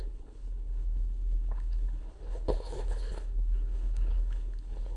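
Close-up eating sounds: a spoonful of pea soup with chunks of stewed meat taken off a wooden spoon and chewed, with a louder burst of noise about three seconds in and a few small clicks. A steady low hum runs underneath.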